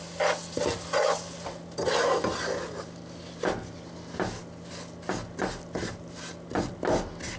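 Wooden spoon stirring and scraping crumbly halva paste (toasted whole wheat flour in oil and butter) around a nonstick pot, in a series of short, irregular strokes.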